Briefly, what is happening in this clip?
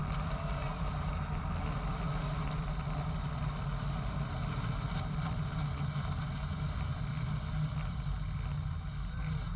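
Wind rushing over an action camera's microphone as a road bicycle rolls downhill at speed: a loud, steady roar, strongest in the deep lows.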